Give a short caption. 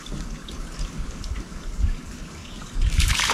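Small waves lapping and trickling against a bass boat's hull.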